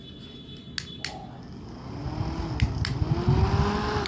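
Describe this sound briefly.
Small motor of a Le-bon F-30 handheld rechargeable mini fan whirring after its battery is fitted for a test run.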